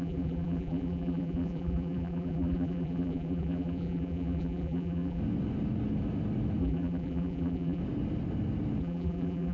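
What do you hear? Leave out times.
Airliner cabin noise heard from a window seat on the approach: a loud, steady rumble of engines and airflow with a constant low hum.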